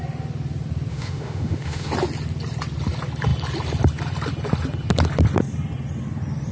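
A hooked fish thrashing at the surface of a pond, splashing and sloshing the water in a run of sharp splashes, the loudest about four seconds in and again about five and a half seconds in.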